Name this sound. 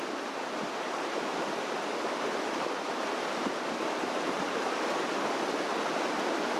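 running water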